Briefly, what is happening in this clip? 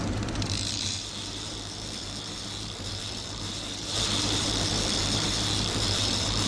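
Motor boat's engines running steadily while a big-game trolling reel's clicker buzzes as line pays out to a lure.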